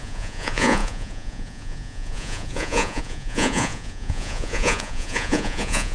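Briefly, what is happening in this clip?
Kitchen knife cutting grilled seitan into small cubes on a wooden chopping board: a short cutting sound with each stroke, about seven strokes at uneven intervals.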